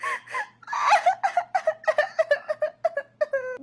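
A high voice acting out a doll crying: a fast run of short, broken sobs.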